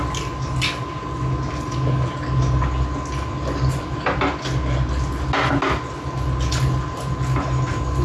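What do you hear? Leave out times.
Scattered clinks and knocks of plates and dishes being handled while rice and chicken are eaten by hand from them.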